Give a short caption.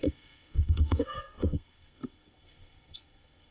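Computer keyboard typing: quick runs of keystrokes with pauses between them.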